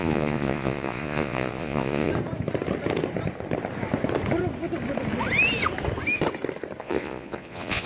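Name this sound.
firework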